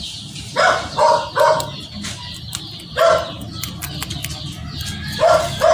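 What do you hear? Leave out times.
A dog barking repeatedly, short barks in twos and threes with pauses between.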